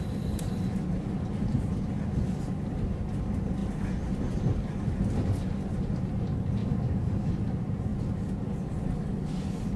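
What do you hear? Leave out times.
JR Hokkaido KiHa 40 series diesel railcar standing at the platform with its diesel engine idling, a steady low rumble.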